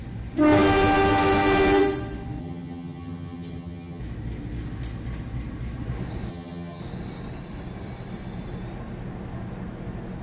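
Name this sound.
train horn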